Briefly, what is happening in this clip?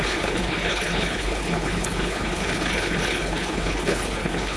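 Massey Ferguson 3070 tractor's diesel engine running steadily while its cable winch pulls down a dead ash tree, with a few sharp cracks of snapping wood.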